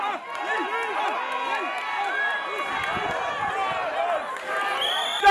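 Crowd of spectators shouting and cheering on tug-of-war teams, with short shouts repeating about two to three times a second like a rhythmic chant. Near the end the sound jumps suddenly to louder, closer crowd cheering.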